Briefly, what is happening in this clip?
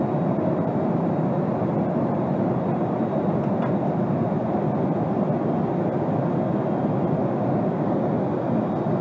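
Jet airliner cabin noise in cruise: the engines and the air rushing past the fuselage make a steady, low, even rush with a faint constant hum, no change in level.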